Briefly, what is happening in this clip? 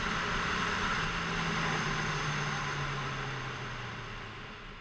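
Kawasaki Z1000SX's inline-four engine running at road speed, with wind noise rushing over the microphone.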